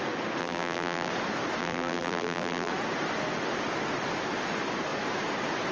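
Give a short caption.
Big-volume whitewater rapid rushing loudly and steadily: a dense, unbroken noise of churning, crashing water.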